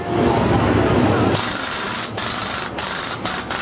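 Mounted shooting-gallery gun firing with a continuous rattle, then about halfway through in shorter and shorter bursts with brief breaks between them.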